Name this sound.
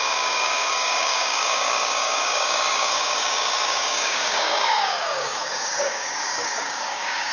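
miter saw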